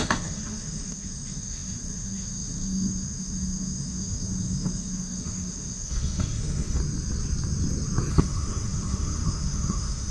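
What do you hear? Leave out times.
Crickets chirping in a steady, continuous high trill.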